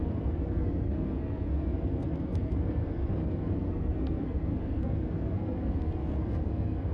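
Steady low mechanical hum and rumble, with a few faint clicks in the middle.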